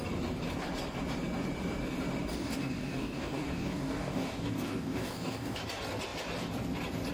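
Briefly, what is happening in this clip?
Forge-shop machinery running without pause: a steady mechanical rumble with rhythmic metallic clatter and clanks, from the flywheel power press and the forge's electric blower.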